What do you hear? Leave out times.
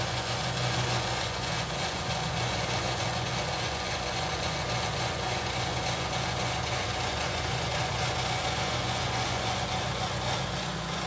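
Rayco RG1635 tracked stump grinder running steadily, its cutter wheel grinding out a silver birch stump.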